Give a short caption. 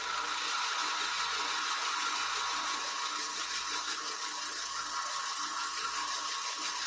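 Cordless drill spinning a sanding pad against a silver birch bowl turning on a wood lathe: a steady whirring hiss of abrasive on wood.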